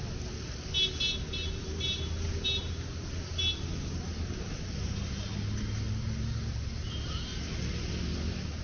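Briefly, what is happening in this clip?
Steady rumble of city road traffic, with cars and motorcycles passing, throughout.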